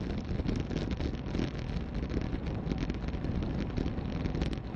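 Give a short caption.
Wind rushing over the microphone of a camera on a moving road bike, mixed with steady tyre and road noise and constant small crackles.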